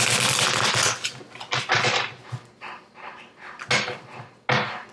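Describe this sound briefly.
Tarot cards picked up and tapped against a wooden table in a string of short clicks.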